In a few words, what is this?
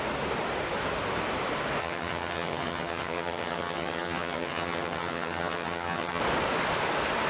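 river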